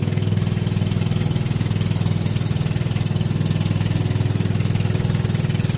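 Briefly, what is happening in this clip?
Motorized outrigger boat's engine running steadily as the boat cruises, heard from on board, with an even hiss over it.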